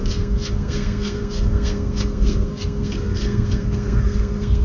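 Primary-case drain plug on an Evo Harley Sportster being threaded in by hand: a quick run of faint light clicks, about six a second, from the plug's threads turning between the fingers, over a low steady hum.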